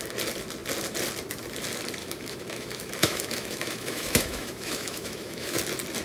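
A clear plastic bag holding yarn, crinkling faintly as hands handle it and pull it open. Two sharper crackles come about three and four seconds in.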